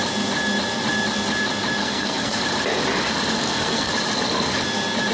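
Prusa i3 3D printer at work: its stepper motors give a high whine that starts and stops in short runs as the print head moves, over a steady mechanical hum, with one sharp click about two and a half seconds in.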